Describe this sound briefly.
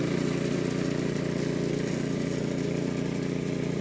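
Yardmax rear-tine tiller's gas engine running steadily under load as its tines and a hiller-furrower attachment dig a trench. The sound slowly fades as the tiller moves away.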